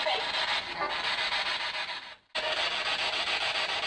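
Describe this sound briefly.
PSB7 Pro spirit box sweeping through radio frequencies in reverse at speed 110, giving a steady hiss of radio static with faint short blips.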